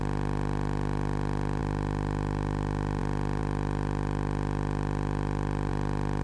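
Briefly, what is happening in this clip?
A steady, unchanging hum made of several low pitches at once, holding the same level throughout, with no rise, fall or break.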